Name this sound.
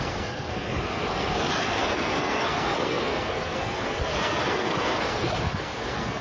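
sea waves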